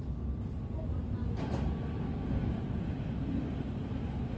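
Interior of a Berlin S-Bahn class 483/484 electric train under way: a steady low rumble of wheels on rails with a faint steady whine, and one short clatter about two seconds in.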